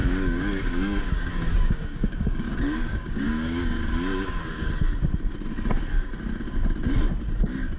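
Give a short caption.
Enduro dirt bike engine revving up and down constantly as it is ridden over rough ground, with knocks and clatter from the bike throughout.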